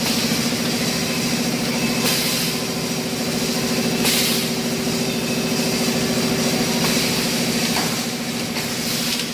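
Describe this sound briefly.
Automatic pneumatic PVC conduit pipe bending and socketing machine running.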